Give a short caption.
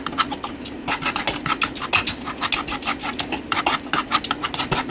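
Metal forks shredding cooked chicken breasts on a plastic cutting board: rapid, irregular scraping and tapping of the tines against the board. A steady low hum runs underneath.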